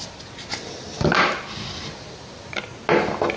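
Handling noise from a small box mod being turned over in the hands and set down: a few short clicks and knocks, the loudest about one and a half seconds in and another about three seconds in.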